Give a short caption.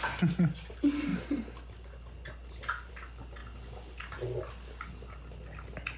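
French bulldogs eating hand-fed apple slices.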